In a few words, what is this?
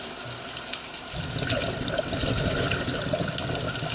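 scuba regulator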